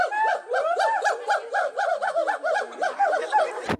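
Hoolock gibbon calling: a rapid, even series of whooping notes, each rising and falling in pitch, about four a second. The calls cut off abruptly just before the end.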